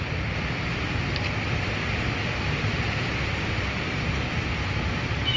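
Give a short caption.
Steady low outdoor rumble, with four short high chirps.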